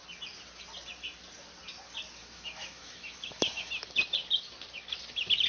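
Young chickens peeping, many short high chirps overlapping throughout, growing louder and busier about halfway through. A single sharp knock just before the middle.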